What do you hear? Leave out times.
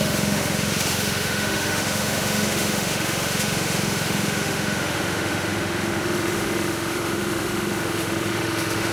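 Ride-on lawn mower engine running steadily as it mows.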